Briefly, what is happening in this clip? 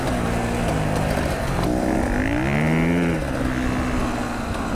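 Enduro dirt bike engine heard from on board the bike, revving up and easing off over and over, its pitch climbing and falling with the throttle.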